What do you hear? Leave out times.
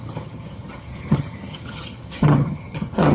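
Handling noise around a dead Canada goose on a table.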